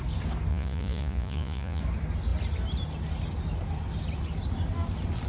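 Outdoor ambience: small birds chirping in short, scattered calls over a steady low rumble.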